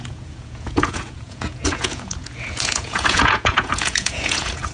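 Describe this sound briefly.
Orange slime packed with small beads being kneaded, squeezed and stretched by hand, crackling and popping in irregular bursts.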